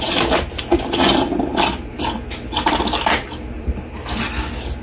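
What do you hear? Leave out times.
Scattered small rustles, taps and clicks of planner paper and sticker sheets being handled as stickers are peeled and pressed into place.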